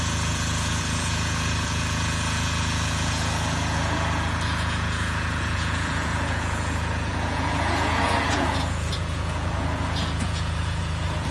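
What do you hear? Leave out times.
Small battery-electric wheel loader working a sand pile: a steady low machine hum from its electric drive and hydraulics as it drives in and loads the bucket.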